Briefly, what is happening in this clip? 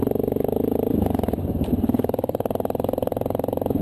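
2009 Honda CRF230L dual-sport's single-cylinder four-stroke engine running as the bike rides the trail, its pitch rising and falling with the throttle.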